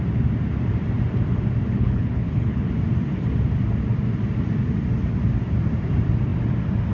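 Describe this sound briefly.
Cabin noise of a Fokker 50 twin turboprop on approach: the engines and propellers make a steady, even low drone.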